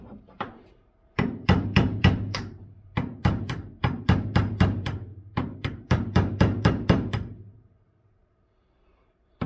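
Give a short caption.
Hammer tapping a thick X-Acto scraper blade, used as a makeshift wedge, into the slit in a small hammer's wooden handle to lock the head on, with sharp metal-on-metal taps that ring slightly.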